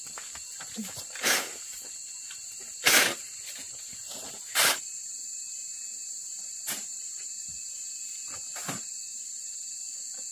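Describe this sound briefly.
Steady high-pitched insect chorus of crickets or cicadas.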